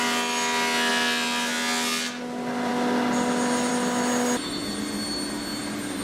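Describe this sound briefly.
Thickness planer running with a steady whine at several pitches.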